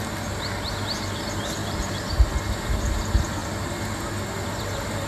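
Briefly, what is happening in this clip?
Outdoor ambience.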